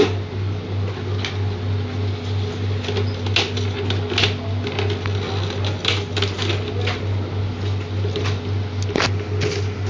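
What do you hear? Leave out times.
Irregular clicks and knocks of a laser printer's plastic scanner housing being handled and pried apart.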